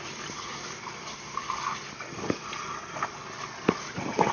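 Kitchen tap running onto a raw turkey in the sink, the water splashing over and into its body cavity as hands rinse it out. A few short sharp sounds stand out in the second half.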